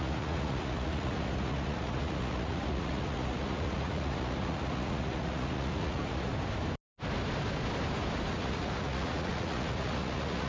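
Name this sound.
waterfall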